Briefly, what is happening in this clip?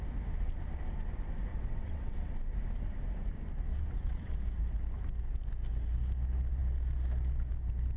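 Ford 4x4 pickup driving slowly over a rough dirt track, heard inside the cab: a steady low engine and tyre rumble with scattered knocks and rattles from bumps.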